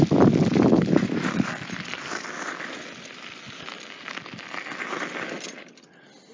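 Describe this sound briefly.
Bicycle tyres rolling over gravel with a crackling crunch, mixed with wind buffeting the microphone.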